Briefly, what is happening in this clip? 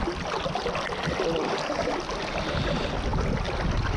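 Shallow river water rushing and splashing around the wading angler.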